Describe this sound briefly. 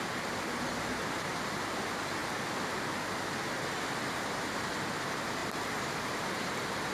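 Steady rush of river rapids mixed with the distant running of heavy machinery.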